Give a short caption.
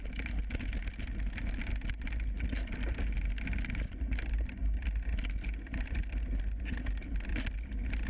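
Mountain bike rolling fast down a dirt trail. Wind buffets the camera microphone in a heavy rumble, the tyres run on the dirt, and the bike gives a continual clatter of small knocks and rattles over the bumps.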